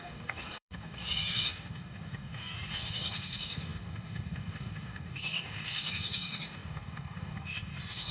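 Goats bleating: about six high, quavering bleats, some short and some nearly a second long, over a steady low hum.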